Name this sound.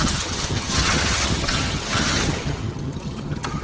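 plastic packaging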